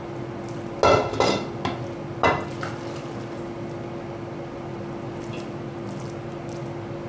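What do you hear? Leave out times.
A spoon clinking and scraping against a glass bowl and a porcelain plate while steamed rice is scooped out and served: a single clink.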